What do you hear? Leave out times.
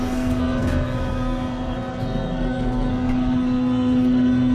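Otis hydraulic elevator running, heard from inside the cab.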